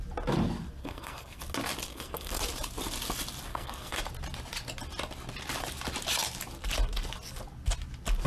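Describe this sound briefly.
Trading-card pack wrappers being torn open and crinkled by hand.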